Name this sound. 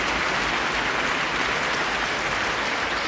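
applause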